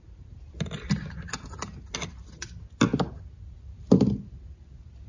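Small metal parts of a Rochester Quadrajet carburetor clicking and rattling against the carburetor body as they are handled and lifted out of the float bowl. The clicks are light and irregular, and the sharpest ones come a little before three seconds in and about four seconds in.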